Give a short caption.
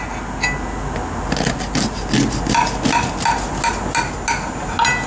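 Knife sawing through a chocolate cake.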